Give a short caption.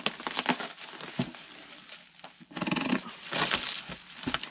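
Bubble wrap and plastic packaging crinkling and rustling in irregular bursts as wrapped model-airplane parts are handled and pulled out of a cardboard box.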